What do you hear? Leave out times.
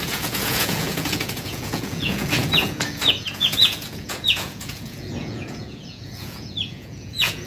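Caged birds flapping their wings in a flurry as a hand reaches in to catch one.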